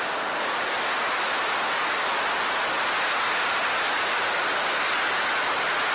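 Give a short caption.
Steady, loud rush of wind over the microphone of a camera mounted on a glider in flight.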